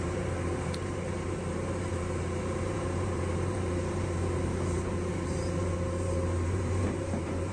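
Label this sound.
excavator engine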